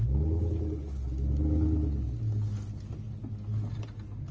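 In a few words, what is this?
vehicle engine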